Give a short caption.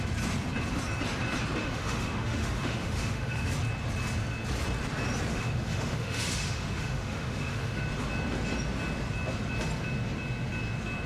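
Long Norfolk Southern intermodal freight train rolling past: a steady rumble of car wheels with scattered clicks over the rail joints, and a thin steady high whine running through it.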